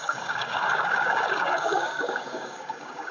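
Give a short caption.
Scuba diver breathing through a regulator, heard underwater.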